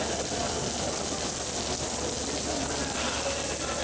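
Steady hiss of rainfall, with faint voices in the background.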